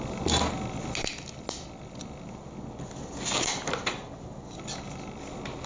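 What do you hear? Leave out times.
LEGO bricks being handled and pressed together: irregular sharp plastic clicks and snaps.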